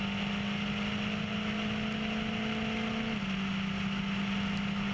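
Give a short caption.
Formula Renault race car engine accelerating hard through the gears. The pitch climbs and drops sharply at each of about six upshifts, and the pulls grow longer between the later shifts.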